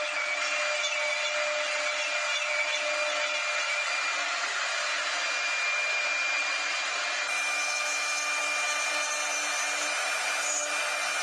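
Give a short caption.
CNC router spindles running at high speed while their bits carve wood held on a rotary axis: a steady high-pitched whine over the hiss of cutting.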